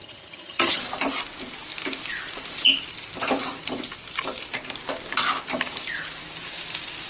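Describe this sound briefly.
Spatula scraping and clinking against a kadai as thick rice-and-coconut batter is stirred continuously over the flame, with a steady faint sizzle underneath. Irregular scrapes, a few ringing clinks among them; the batter is being cooked down until it dries into a dough.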